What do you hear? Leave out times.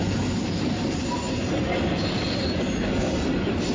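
Double-stack intermodal container well cars of a freight train rolling past, a steady rumble and clatter of steel wheels on rail.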